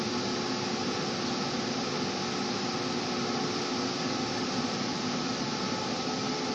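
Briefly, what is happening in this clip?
A TRA E1000 push-pull Tze-Chiang Limited Express pulling out of the station: a steady hiss of running gear under several whining tones.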